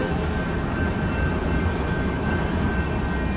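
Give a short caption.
Freight train boxcars rolling past at a grade crossing, a steady rumble of wheels on rail.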